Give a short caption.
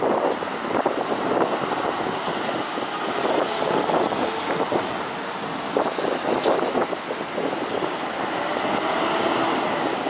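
Lorries driving off a car ferry onto the quay, their diesel engines and tyres running in a steady traffic noise.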